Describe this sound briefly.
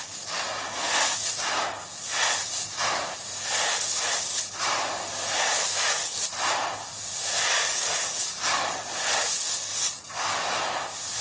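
Coarse, stony sand crushed in the hands and poured back through the fingers: a dense, irregular run of gritty crunches and trickling grains.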